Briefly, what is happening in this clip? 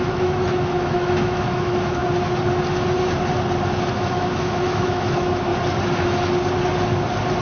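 Self-propelled forage harvester running while chopping maize and blowing it into a trailer: a steady machine drone with a constant hum, over a rumble.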